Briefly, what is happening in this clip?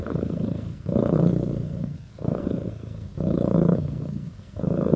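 Domestic cat purring while its cheek is stroked.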